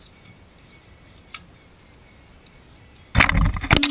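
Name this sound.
camera handling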